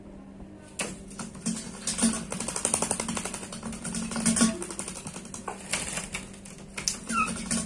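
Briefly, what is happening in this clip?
A myna bathing in a metal bowl of water, beating its wings so the water splashes and spatters in rapid fluttering bursts. The bursts come several times with short pauses between.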